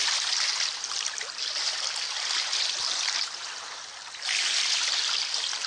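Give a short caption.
Small waves of a calm Baltic Sea lapping and trickling around shoreline rocks.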